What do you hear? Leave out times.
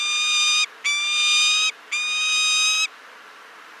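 Peregrine falcon giving its wailing call.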